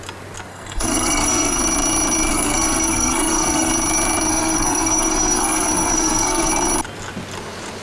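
Alarm clock ringing steadily for about six seconds, starting about a second in and cutting off suddenly.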